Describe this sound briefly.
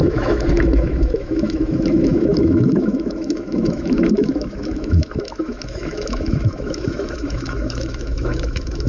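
Muffled underwater sound through a camera's waterproof housing: a steady low rumble and water hiss.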